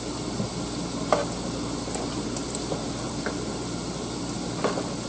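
A spoon stirring a thick meat and tomato pasta sauce in a pan on the stove, over a steady low sizzle from the hot sauce. A few light clicks of the spoon against the pan come through.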